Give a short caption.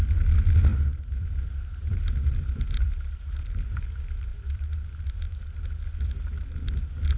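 Plow truck driving with a back blade in snow, heard from a microphone mounted outside on the truck.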